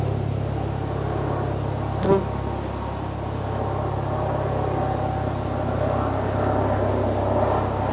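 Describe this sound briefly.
A steady low hum runs under quiet woodland air.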